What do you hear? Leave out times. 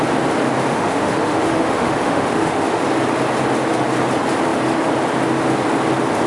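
Ford 390 FE V8 stroked to 445 cubic inches running on an engine dyno, held at a steady speed with an even, unchanging note.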